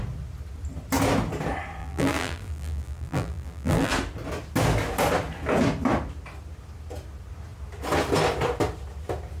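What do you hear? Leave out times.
Hand tools and RC truck parts being handled: irregular clicks, knocks and short scrapes.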